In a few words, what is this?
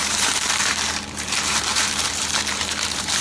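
cellophane bag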